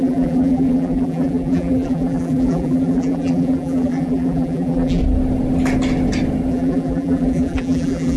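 Steady low hum of room background, with a soft low thump about four and a half seconds in and a few faint light ticks soon after.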